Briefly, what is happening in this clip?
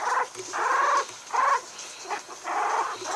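Seventeen-day-old Yorkshire Terrier puppy whimpering and squeaking over and over: short cries, many rising and falling in pitch, one after another with brief pauses.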